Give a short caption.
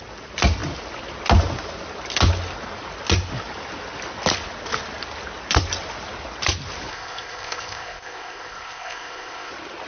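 Repeated heavy chopping blows, each a sharp strike with a dull thud.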